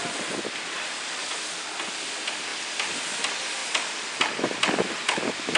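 Construction-site machinery noise, a steady hiss with walk-behind power trowels running on a concrete slab. About halfway in, a run of irregular sharp knocks starts and carries on to the end.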